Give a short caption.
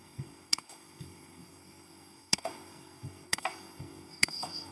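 Computer mouse button clicking, about six sharp clicks at uneven intervals, over a low steady hum.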